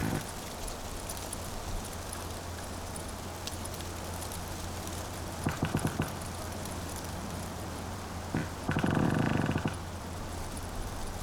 two trees, piramida - creaking trees, dry beech leaves, wind
Maribor, Slovenia